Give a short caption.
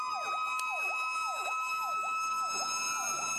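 Fire engine pulling out.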